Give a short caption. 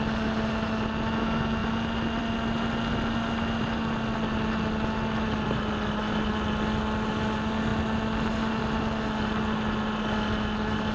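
Bixler v1.1 RC plane's electric motor and pusher propeller, heard from the camera on board the plane: a steady whine with wind rush.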